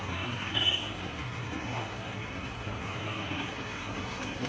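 Steady mechanical rumble and hum, with a brief high squeal a little under a second in and a fainter one later.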